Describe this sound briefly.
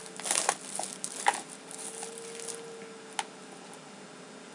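Plastic DVD case and its packaging being handled and opened by hand: scattered sharp clicks and snaps.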